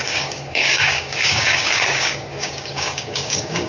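Fork mashing over-ripe bananas and sugar in a bowl: intermittent soft squishing and scraping, with one sharp tap of the fork against the bowl under a second in.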